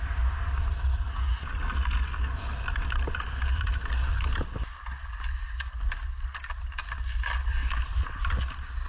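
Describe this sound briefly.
Hockey skates carving and scraping across outdoor rink ice, with wind rushing over the microphone. Short sharp clicks of a hockey stick on the puck and ice run through it.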